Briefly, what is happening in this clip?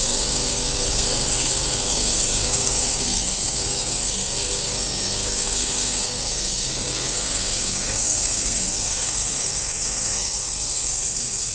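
A truck air-brake air dryer on a test bench, being tested after its plunger was fitted, hisses as compressed air vents from its silencer, over the steady hum of the bench's motor.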